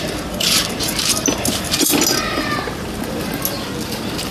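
A knife cutting raw jackfruit into pieces: a few sharp clicks and light metallic clinks, the loudest about two seconds in.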